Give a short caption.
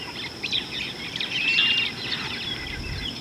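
Wild birds calling: many short chirps and arched whistled notes from several birds, over a steady high-pitched hum.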